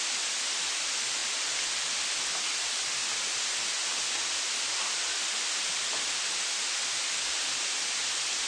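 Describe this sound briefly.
A steady hiss throughout.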